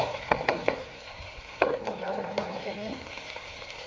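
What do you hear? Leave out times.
Chopped onions dropped into hot oil in a steel pot and sizzling.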